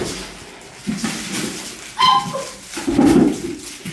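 Five-to-six-week-old puppies playing, with a few short whimpering yips: a short high one a little after two seconds in and a louder one just after three seconds.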